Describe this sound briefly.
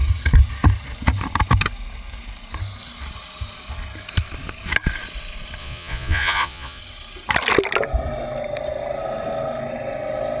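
Knocks and handling bumps on a GoPro camera housing.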